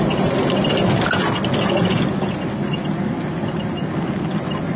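Vehicle engine and road noise heard from inside the cab while driving up an icy road, steady throughout, with one short high squeak about a second in.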